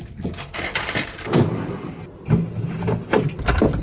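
A ring of keys with a car key fob jangling as it is lifted off a metal wall hook. Then a key works a door's deadbolt lock, with several sharp metallic clicks near the end.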